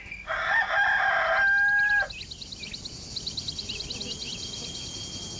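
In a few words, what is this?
rooster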